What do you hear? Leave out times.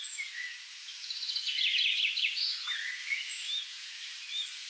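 Forest ambience of several birds chirping and calling over a steady high hiss.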